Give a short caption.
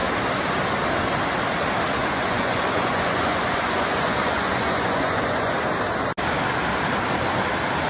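Rushing stream tumbling over rocks in whitewater rapids.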